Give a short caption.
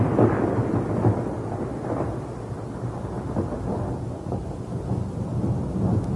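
Thunder over rain.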